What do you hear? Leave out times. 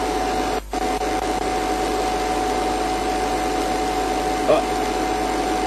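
Steady hiss and hum of a live broadcast audio feed.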